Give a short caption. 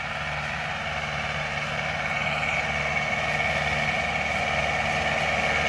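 Diesel engine of a Mahindra DI tractor running steadily under load, pulling a disc harrow through ploughed soil. It grows steadily louder as the tractor comes closer.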